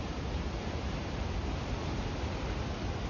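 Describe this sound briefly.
Steady roar of Niagara Falls and the fast-flowing Niagara River, an even rushing noise with no breaks.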